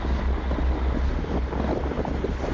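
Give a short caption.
Wind buffeting the microphone on board a moving ferry, a heavy fluctuating rumble, over the steady noise of the ferry under way through the water.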